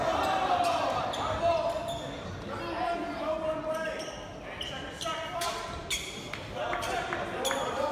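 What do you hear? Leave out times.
Basketball game in a gym: a ball bouncing on the hardwood floor with players' and spectators' indistinct voices echoing around the hall.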